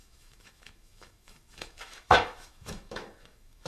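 Oracle cards being shuffled by hand: a run of soft card clicks and flicks, with one louder swish about two seconds in.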